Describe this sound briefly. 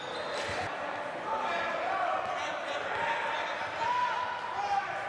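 Indoor basketball game in a large, echoing gym: a basketball dribbling on the hardwood, with the indistinct shouts and chatter of players and spectators.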